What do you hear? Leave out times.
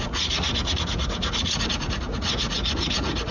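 Steel scraper blade being honed flat on its back with a medium India stone: a fast scratchy rubbing of stone on steel, in runs broken by brief pauses, removing the burr left from filing the 45-degree edge.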